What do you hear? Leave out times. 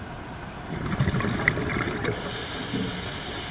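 A scuba diver's regulator breathing underwater.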